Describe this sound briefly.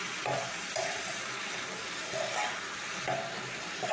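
Chopped radish and radish greens frying in oil in a pan with a steady sizzle.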